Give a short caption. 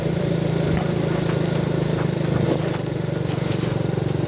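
Small motorcycle engine running at a steady cruising speed while riding, with wind and road noise.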